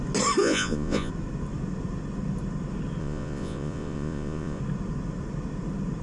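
A woman coughs and clears her throat in a few short bursts in the first second or so, during an asthma flare. A steady low hum of the car cabin follows.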